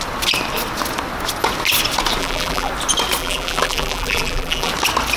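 Doubles tennis rally on an outdoor hard court: irregular sharp knocks of racket hits and ball bounces, mixed with players' footsteps on the court.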